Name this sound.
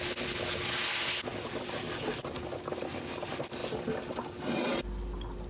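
liquid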